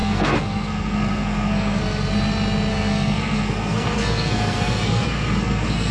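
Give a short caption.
JCB JS145WT wheeled excavator's diesel engine running steadily while the machine slews and works its boom, arm and bucket.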